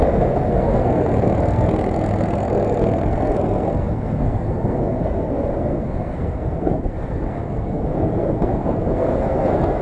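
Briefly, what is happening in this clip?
Steady wind rush and road noise on a motorcycle-mounted camera at riding speed, with the motorcycle's engine running underneath.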